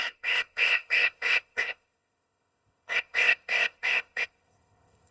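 Citroën 2CV's add-on horn, set off by remote control, sounding a quick run of six short honks at about three a second, then after a pause five more.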